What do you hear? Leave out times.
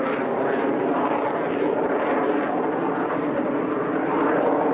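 Jet noise of a de Havilland Sea Vixen's twin Rolls-Royce Avon turbojets as the aircraft passes low overhead.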